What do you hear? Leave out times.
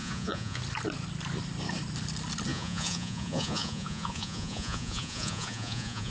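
Sow and piglets grazing: a low, steady grunting with many short sharp clicks and crunches of chewing and rooting.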